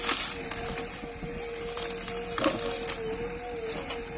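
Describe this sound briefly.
JCB 3DX backhoe loader's engine running with a steady hum while its backhoe bucket rips out a tree's roots and brush, with woody cracking and snapping.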